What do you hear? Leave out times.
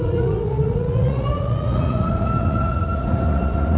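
Outdoor tornado warning siren.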